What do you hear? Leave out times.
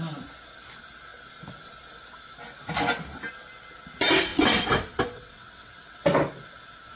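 Kitchenware being handled: a series of separate knocks and clatters of pots, lids or dishes.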